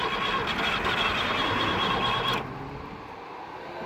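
Starter motor cranking the ZAZ-968M's air-cooled V4 engine, a steady whirring with a whine, for about two and a half seconds before it stops suddenly; a quieter stretch follows.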